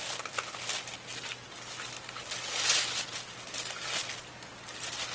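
Thin plastic shopping bag crinkling and rustling in irregular bursts as a dog roots through it with its head inside, pulling at broccoli.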